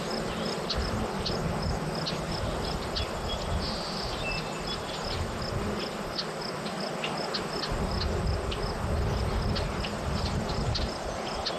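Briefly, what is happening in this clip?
Field insects.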